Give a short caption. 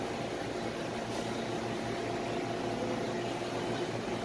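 R160 subway train standing at the platform, its air-conditioning and equipment running with a steady hum.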